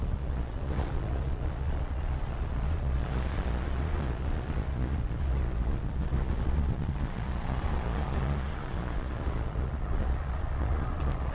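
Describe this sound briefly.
Wind buffeting the microphone of a GoPro action camera on a moving bicycle: a steady low rumble.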